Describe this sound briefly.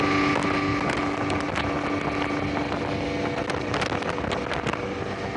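Speedboat engine running steadily at speed, with wind and water hiss.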